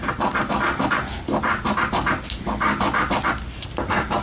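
A coin scraping the latex coating off a lottery scratch-off ticket in quick, short, repeated strokes.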